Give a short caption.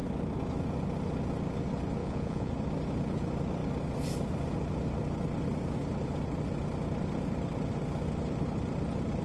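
Detroit Diesel Series 60 straight-six diesel of an MCI D4500 coach running steadily, heard from inside the bus.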